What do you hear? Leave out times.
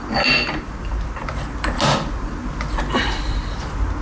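Irregular metallic clinks and knocks of steel hand tools and mill tooling being handled, set down and fitted at the spindle of a benchtop milling machine, some with a brief high ring.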